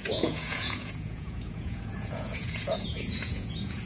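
Aluminium foil crinkling as hands pull open a foil-wrapped fish parcel, with a small bird chirping in quick repeated notes in the background, first near the start and again in the second half.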